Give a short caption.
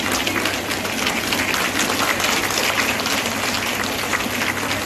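Audience applauding steadily, many hands clapping together.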